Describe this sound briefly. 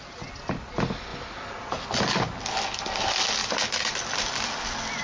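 Pumice grit pouring from a plastic container into a small terracotta bonsai pot, rattling in several short pours.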